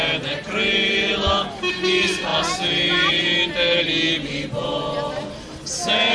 l'viv, prospekt svobody - sunday choir gathering
Lviv Oblast, Ukraine, 30 August 2009, ~17:00